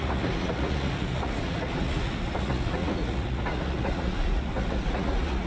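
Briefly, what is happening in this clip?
Container freight train passing close by: the steady, loud rolling noise of its flatcar wheels on the rails.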